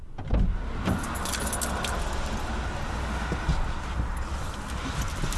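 Handling noises inside a parked car: two heavy thumps near the start, then scattered light clicks and jingles over a steady hiss and low rumble.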